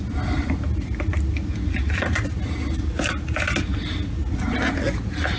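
Clear silicone mold being pulled and peeled off the object it was cast on, stuck on hard, giving faint scattered crackles and clicks as it comes away.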